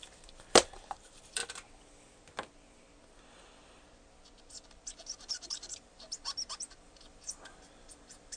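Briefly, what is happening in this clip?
Scrubbing of a corroded, water-damaged circuit board around a resistor: scratchy scrubbing in irregular spells.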